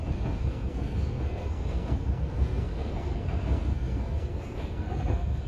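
MTR Kwun Tong line metro train moving past at close range, a steady low rumble of wheels on rail and running gear.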